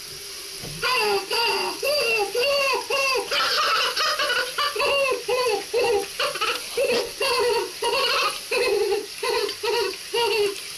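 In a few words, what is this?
voice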